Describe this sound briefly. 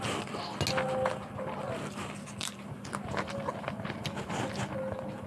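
Close-up crunching and chewing of crisp fried sabudana (sago) papad.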